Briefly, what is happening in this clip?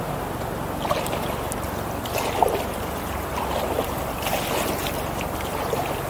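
Shallow water lapping and sloshing close by, with small splashes and ticks scattered through it.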